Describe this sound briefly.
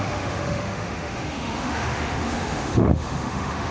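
PAZ-32053 bus engine running as the bus drives past among road traffic.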